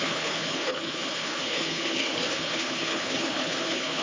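Steady rushing hum of running shop machinery, with a low buzz underneath.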